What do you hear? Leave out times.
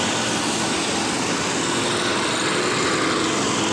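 A long procession of motorcycles riding past in a steady stream, their engines blending into one continuous, loud engine noise.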